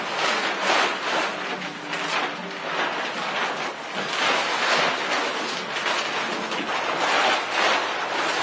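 A large white plastic sheet laid under a concrete slab being unfolded, shaken and dragged across a dirt floor, making a loud crinkling rustle that comes in repeated surges as it is flapped and pulled.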